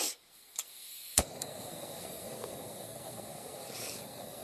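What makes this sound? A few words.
gas stove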